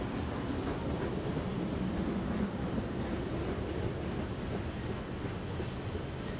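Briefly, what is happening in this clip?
Freight cars of a CSX mixed manifest train rolling past: a steady rumble and rattle of steel wheels on rail.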